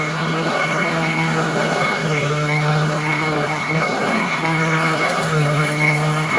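Royal commercial upright vacuum cleaner running on carpet, a steady motor noise with a high whine over it. The low motor note shifts slightly every second or two as the head is pushed back and forth.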